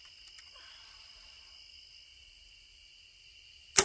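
A compound bow is shot off a trigger release: about four seconds in, one sharp loud crack as the string snaps forward, followed by a fainter knock. Steady high insect chirring is heard behind it.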